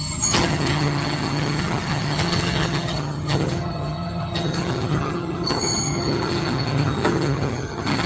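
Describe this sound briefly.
Automated side-loader garbage truck running, its diesel engine and hydraulics going steadily.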